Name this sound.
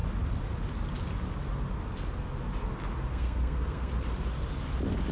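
engine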